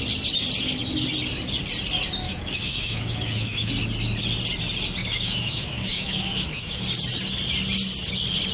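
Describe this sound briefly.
Budgerigar chicks giving a continuous stream of rapid, high-pitched, raspy begging squeaks while being hand-fed from a syringe.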